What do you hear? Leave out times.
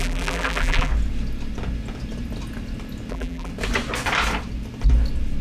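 Pages of a paper comics catalog being turned by hand.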